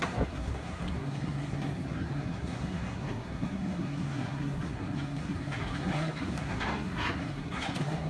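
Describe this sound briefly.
Diesel engine of a high-reach demolition excavator running steadily, with the cracks and knocks of concrete being crunched off a silo wall by its hydraulic demolition grab and chunks dropping onto rubble.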